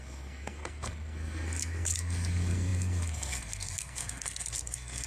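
Dry twigs and brush crackling and snapping, a quick run of sharp clicks through the middle seconds, over a low steady rumble.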